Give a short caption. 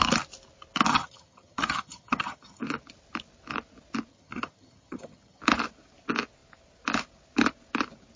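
Dry chalk being bitten and chewed close to the microphone.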